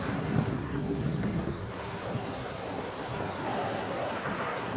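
Wind buffeting the microphone over the steady wash of small sea waves breaking. The low wind rumble is strongest in the first two seconds, then eases.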